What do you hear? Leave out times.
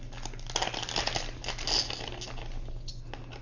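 Thin clear plastic zip-top bead bag crinkling in the hands as it is handled and opened: a dense run of irregular crackles.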